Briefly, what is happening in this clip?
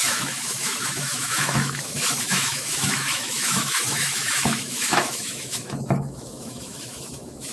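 Duck meat being mixed and squeezed by hand in a metal mixing bowl with a thick red pepper-paste marinade: continuous wet squelching and rustling.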